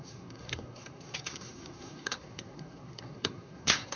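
Small clicks and crinkles of a plastic blister card of mini replacement bulbs being handled and pried open, with a louder cluster of clicks about four seconds in.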